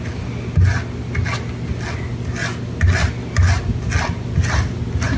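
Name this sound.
knife spreading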